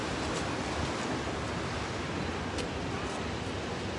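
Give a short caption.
Ocean surf breaking on a rocky shore below, a steady unbroken wash of noise.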